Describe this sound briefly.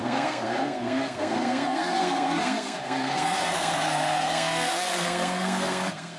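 Hillclimb rally cars at full throttle, engines revving high and falling away repeatedly at gear changes and lifts, with tyres skidding on loose gravel. More than one car passes in turn.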